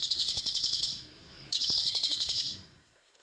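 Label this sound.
crested jay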